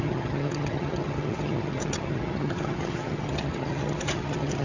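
Clear tape being slowly peeled back on itself off a fiberglass beam, giving a few faint, sharp crackles over a steady low room hum.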